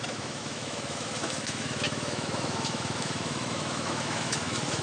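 An engine running steadily, a low pulsing drone, with a few faint sharp clicks over it.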